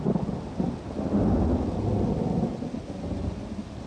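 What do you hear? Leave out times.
Thunder over steady rain.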